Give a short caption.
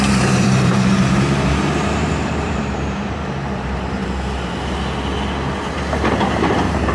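City street traffic.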